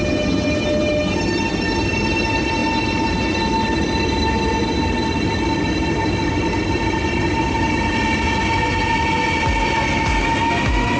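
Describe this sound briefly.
KLIA Transit electric train at a station platform with a steady running hum.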